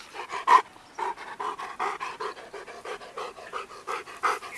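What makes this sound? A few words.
dog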